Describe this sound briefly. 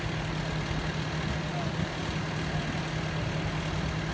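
Fire engine's engine idling steadily, an even low hum with no change in speed.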